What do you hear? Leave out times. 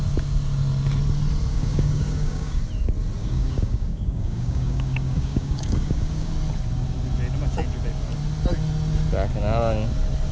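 Boat motor running steadily at low speed, a constant low hum, with short untranscribed voices a few times.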